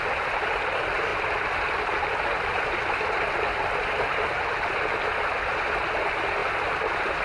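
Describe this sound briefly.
Small forest stream pouring over a rock ledge in a narrow cascade: a steady rush of running water.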